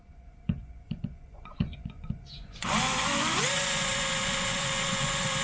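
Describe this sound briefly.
Bosch cordless drill boring a small hole into an aluminium profile.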